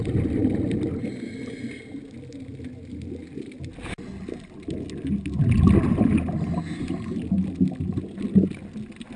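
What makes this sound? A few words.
diver bubbles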